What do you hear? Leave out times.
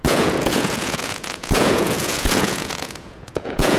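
Pangu 'Brasilian Box' 114-shot fireworks cake firing.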